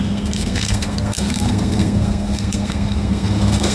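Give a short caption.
Plastic chocolate-bar wrapper crinkling and crackling in scattered bursts as it is handled and opened.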